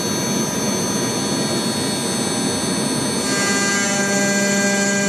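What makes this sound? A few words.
milling machine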